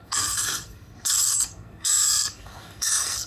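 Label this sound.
lorikeet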